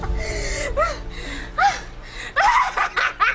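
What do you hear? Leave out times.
A boy laughing.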